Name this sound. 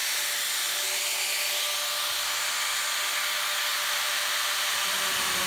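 multi-tool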